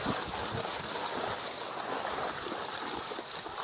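River water splashing and sloshing steadily as fishermen gather a seine net full of fish in the shallows, over an even hiss.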